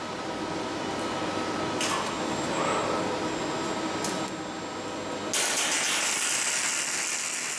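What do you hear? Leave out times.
Robotic welding.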